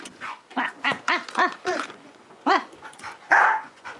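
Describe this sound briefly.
Excited dog giving a quick series of short, arching yips and barks.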